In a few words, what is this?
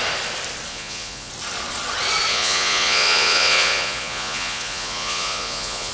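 RC truck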